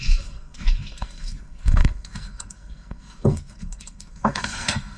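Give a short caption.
Scattered small clicks and knocks.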